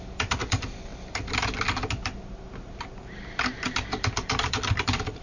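Typing on a computer keyboard: quick keystrokes in several short bursts with brief pauses between them.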